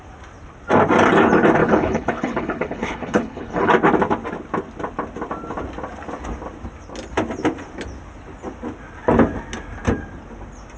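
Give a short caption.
Scattered metallic clinks, knocks and short scraping rattles of hand tools and parts as an automotive starter motor is reassembled and its bolts are driven in.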